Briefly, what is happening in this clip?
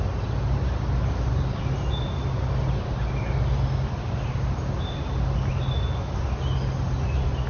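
Wild songbirds chirping in woodland, many short high calls scattered throughout, over a steady low rumble.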